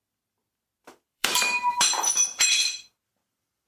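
A cheap glass cutter working a quarter-inch-thick mirror: three harsh strokes about half a second apart, starting about one and a half seconds in, with the glass ringing clearly through them.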